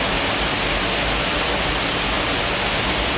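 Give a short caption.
Steady rush of Shiraito Falls, many thin cascades spilling down a cliff into a shallow rocky stream.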